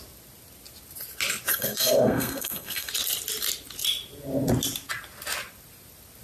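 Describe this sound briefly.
Glossy slime being handled and squeezed, making scattered sharp sticky clicks and pops at irregular intervals.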